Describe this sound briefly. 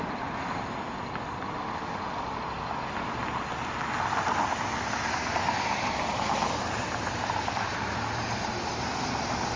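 Road traffic: cars and trucks passing and pulling away through an intersection in overlapping swells of tyre and engine noise.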